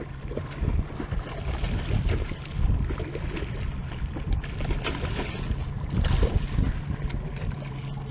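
Wind buffeting the microphone over the steady hum of an idling outboard motor, with water splashing as a hooked kingfish thrashes at the surface beside the boat. The motor hum drops out briefly near the end.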